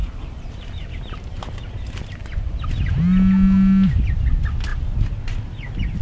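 A duckling peeping repeatedly in short, high notes that drop in pitch. About three seconds in, a loud, steady pitched call or tone sounds for about a second, and there is a brief rustling thump near the end.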